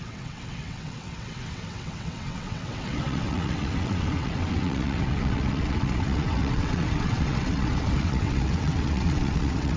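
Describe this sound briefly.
Automatic car wash heard from inside the car.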